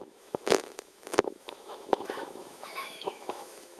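Handling noise: four sharp crackles, roughly one every two-thirds of a second, then softer rustling, as a hand and camera push in among blankets in a cat's hiding place.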